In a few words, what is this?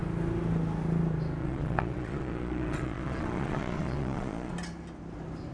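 motorbike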